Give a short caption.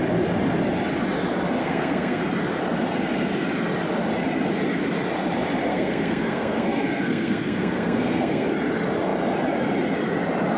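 Electric locomotive-hauled passenger train passing close by, with its wheels running over the rails.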